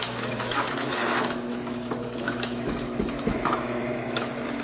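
Paper shredder motor running with a steady hum while it chews through a disc, with irregular sharp cracks as the disc breaks up, several of them between about three and four and a half seconds in.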